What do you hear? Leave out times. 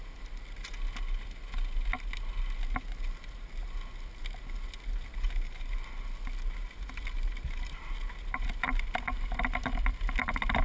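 GoPro camera mount rattling in irregular clicks and knocks as a mountain bike rolls down a gravel path, over a steady low rumble of tyres and wind.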